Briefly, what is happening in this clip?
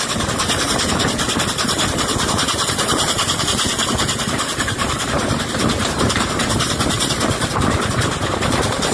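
Passenger coach of a steam-hauled train running along the line, heard from an open carriage window: a steady rush of wind and rolling wheel noise.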